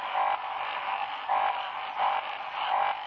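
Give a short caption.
A dense chorus of calling Dendropsophus minutus treefrogs.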